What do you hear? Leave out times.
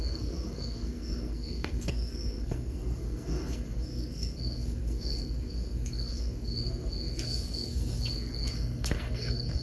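Feeder crickets chirping.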